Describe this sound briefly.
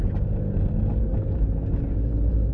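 Steady low rumble of a moving car heard from inside it: engine and road noise.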